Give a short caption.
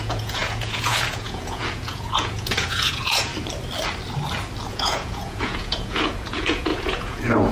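Potato chips being bitten and chewed close to the microphone.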